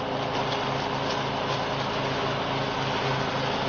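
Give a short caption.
Toro TimeMaster 30-inch walk-behind mower's gas engine running steadily under load while mowing and bagging leaves.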